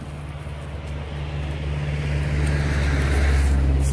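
An engine running steadily with a low hum, growing louder over the first three seconds or so and easing slightly near the end.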